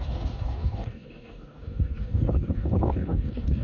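Water trickling and splashing at a concrete livestock trough, with wind rumbling on the microphone. About two seconds in, a run of irregular splashes and knocks follows.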